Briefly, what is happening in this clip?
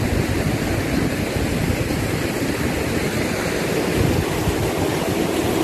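A swollen river rushing through rapids over a rock ledge.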